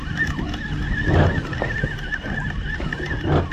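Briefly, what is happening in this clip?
Spinning reel being cranked to wind in line, giving a steady, slightly wavering whine.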